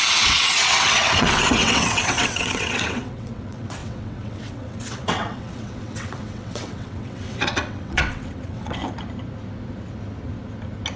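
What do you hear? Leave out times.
Angle grinder with a thin cut-off wheel cutting a bolt clamped in a bench vise.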